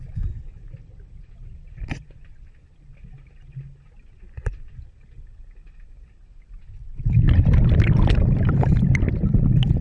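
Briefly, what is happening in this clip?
Muffled underwater water noise with a couple of sharp clicks.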